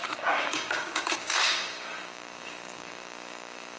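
A few small clicks and scrapes of a part being worked loose from inside an X-ray tube head, the sharpest click about one and a half seconds in.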